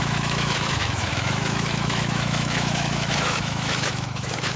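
TVS Jupiter scooter's single-cylinder engine running under throttle as it is ridden slowly over loose stones, with stones clacking and crunching under the tyres. The engine note drops briefly about a second in, then picks up again.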